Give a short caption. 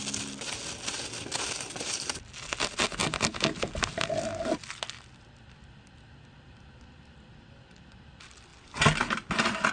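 Sandwich wrap crinkling and rustling in long stretches as it is folded and handled.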